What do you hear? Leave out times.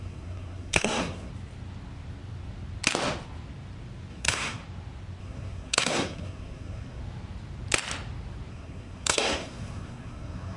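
Beretta PX4 Storm CO2 blowback air pistol firing .177 pellets.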